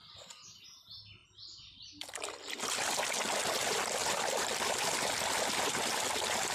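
A hand sloshing and scrubbing in a plastic basin of foamy soapy water, starting suddenly about two seconds in and then going on steadily, with a fine crackle of bubbling foam.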